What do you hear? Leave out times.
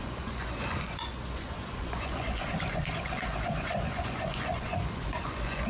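Metal balloon whisk beating a thin flour, water and milk batter in a glass bowl: a faint, fast, even stirring patter with a few sharp clicks of the wires against the glass.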